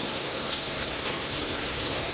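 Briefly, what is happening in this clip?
Heavy rain falling steadily and dripping off a roof edge.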